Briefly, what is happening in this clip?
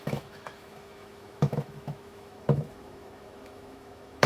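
Spice container shaken hard over a bowl of chicken.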